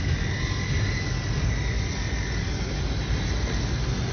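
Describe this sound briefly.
A radio-controlled excavator's small electric motors whine faintly as it tracks and works in sand, over a steady background hiss.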